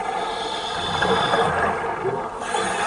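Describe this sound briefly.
Scuba diver breathing through a regulator underwater.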